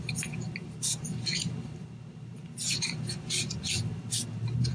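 Wooden double-pointed knitting needles faintly clicking and scraping against each other as stitches of thick yarn are knitted: scattered light taps, coming more often in the second half.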